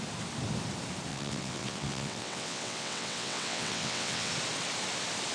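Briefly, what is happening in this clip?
Wind on an outdoor microphone.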